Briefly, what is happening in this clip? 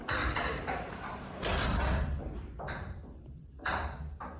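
A run of knocks and thumps.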